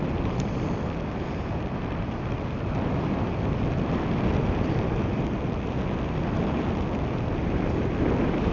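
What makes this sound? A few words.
wind noise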